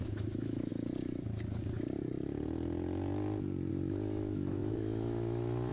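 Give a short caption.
Apollo RFZ 125cc pit bike's air-cooled four-stroke single-cylinder engine running under load while riding.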